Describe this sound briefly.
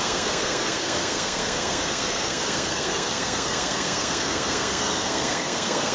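Pandav Falls, a waterfall dropping about 30 metres into a pool: a steady, even rush of falling water.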